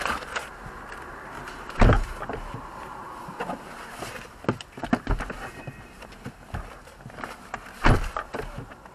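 Scattered clicks and knocks, with two loud thumps, one about one and a half seconds in and one about seven and a half seconds in.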